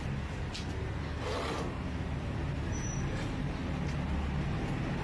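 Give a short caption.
Steady low rumble of a motor vehicle engine running.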